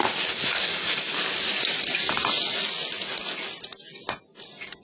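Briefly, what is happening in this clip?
Pencils clicking against each other and the sketchbook as they are handled and laid out.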